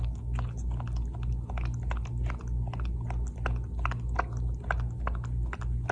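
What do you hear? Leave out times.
English cream golden retriever puppy sucking on a pacifier in its sleep.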